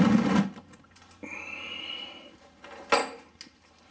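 Handling noises while working under a car: a loud scraping rustle that stops about half a second in, then a short high squeak and a single sharp click about three seconds in.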